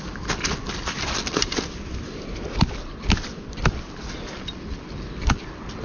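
A landing net with a caught trout in it being handled: a few sharp knocks and taps, the three loudest about half a second apart in the middle, then two more near the end.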